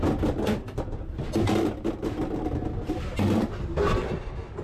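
Sharp clanks and knocks of stainless-steel tongs and lids against the steam-table wells of a hot dog cart, four louder strikes spread through a few seconds of handling.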